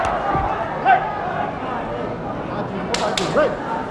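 Boxing arena crowd shouting and calling out, with two sharp smacks in quick succession about three seconds in, plus a lighter click near the start.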